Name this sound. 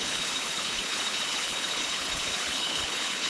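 rapids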